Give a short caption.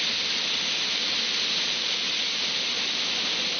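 Water gushing from an outflow into the sea, churning white at the surface, a steady loud hiss without a break.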